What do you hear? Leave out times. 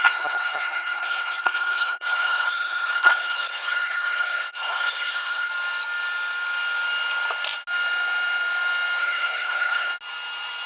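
Woodworking machines running and cutting maple boards in a series of short clips: a sliding compound miter saw, a jointer and a table saw. Each has a steady high motor whine over the noise of the cut, and the sound changes abruptly between clips.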